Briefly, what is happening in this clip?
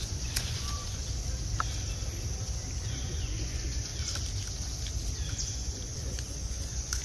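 Outdoor ambience: a steady high insect drone over a low rumble, with scattered small clicks and snaps from dry bamboo stalks and roots as a young long-tailed macaque tugs at them.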